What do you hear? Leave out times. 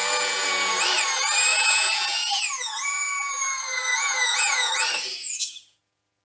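Corded electric drill boring a hole through a thin iron plate.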